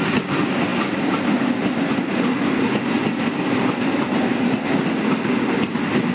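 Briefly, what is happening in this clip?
Vande Bharat Express electric train set running past on the rails, a steady loud rumble of wheels on track with scattered clicks.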